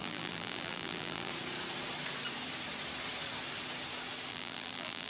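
Bean sprouts sizzling and steaming on a hot teppanyaki griddle: a loud, steady hiss, with a steady low hum underneath.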